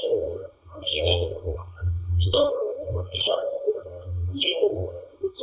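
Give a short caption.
Woodland birds calling.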